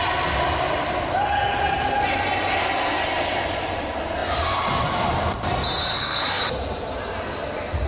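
Volleyball rally in a large indoor hall: the ball struck hard a couple of times past the middle, over steady hall din and players' and spectators' shouts. A short, steady, high whistle blast sounds a little later.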